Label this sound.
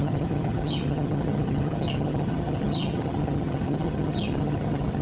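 bird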